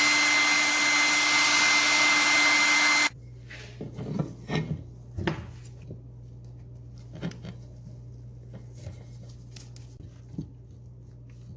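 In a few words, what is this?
hand sanding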